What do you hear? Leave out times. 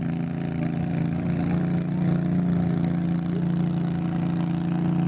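Garden tractor engine running at steady, constant revs under load as it tows a weighted pulling sled down the track.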